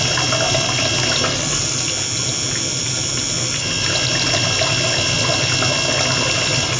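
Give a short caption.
A small circulation pump runs steadily while water streams from a tube into an acrylic tank and splashes.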